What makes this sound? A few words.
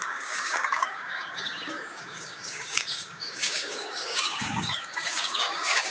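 birds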